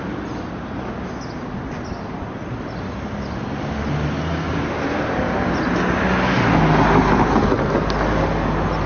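A motor vehicle passing on the road beside the crossing, growing louder to a peak about six and a half seconds in and then fading.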